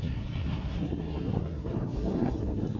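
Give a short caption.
Wind buffeting the action-camera microphone over choppy open water, a steady low rumble with crackling gusts, with water lapping around the boat.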